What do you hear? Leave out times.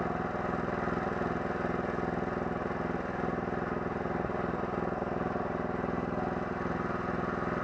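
Small 9 hp engine of a Kellfri towable backhoe running steadily.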